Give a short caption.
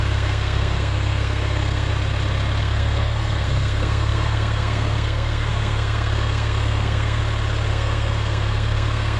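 John Deere 410B backhoe's diesel engine running steadily while the boom and jaw bucket are worked. Its note shifts a few times as the hydraulics take load.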